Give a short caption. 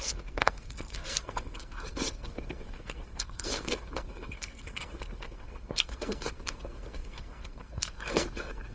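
Close-miked eating of seafood: irregular bites and chewing, with wet mouth clicks and crunches.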